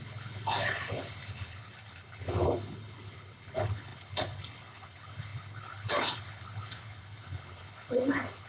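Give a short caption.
Metal spatula clanking and scraping against a wok in irregular strokes while vegetables are stir-fried, over a steady sizzling hiss from the pan.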